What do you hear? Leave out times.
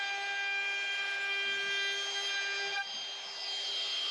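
DeWalt router fitted with a 1.5 mm slot cutter, starting up and running at a steady high whine while cutting the groove for T-trim into the edge of a gloss-faced plywood cupboard door.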